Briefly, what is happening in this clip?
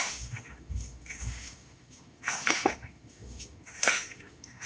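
Hand kneading a moist, crumbly mix of rice flour, grated coconut, sesame and sugar in a stainless steel bowl.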